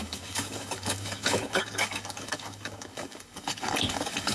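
Plastic wiring harness connectors and the main relay of a 1992 Acura Legend being handled and unplugged under the dash: a run of small irregular clicks and rattles, with one sharp click about four seconds in as a connector comes free.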